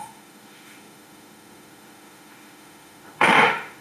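A glass measuring cup set down hard on a kitchen countertop: one sudden loud clunk about three and a half seconds in, dying away within half a second, after a few faint clicks of the plastic test tube against the cup.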